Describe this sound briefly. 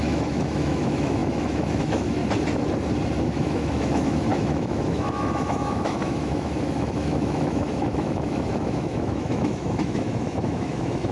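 Alsthom diesel-electric locomotive 4218 working its engine hard as it pulls the train, heard from right alongside it, over a steady clatter of wheels on the rails.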